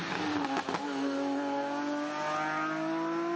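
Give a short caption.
BMW E46 rally car engine revving hard at full throttle, the pitch climbing and dropping sharply at each gear change, again and again.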